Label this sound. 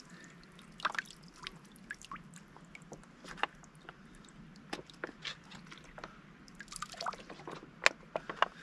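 water bottle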